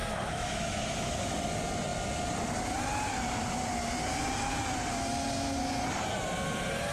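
FPV racing quadcopter's brushless motors and propellers whining, heard from the quad's onboard camera; the pitch wavers up and down with the throttle over a heavy low rumble of wind on the microphone.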